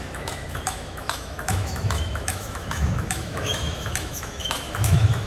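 Table tennis balls clicking off paddles and tables in a quick, irregular patter as rallies at several tables overlap. Low thumps sound underneath, the loudest near the end.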